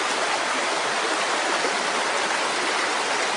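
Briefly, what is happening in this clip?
Stream water rushing steadily, an even hiss with no breaks.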